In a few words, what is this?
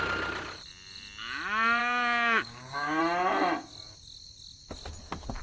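cow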